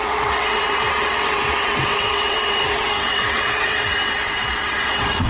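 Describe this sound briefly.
One-step hot-air brush dryer running on its high setting as it is worked through hair: a steady fan whir with a constant hum tone.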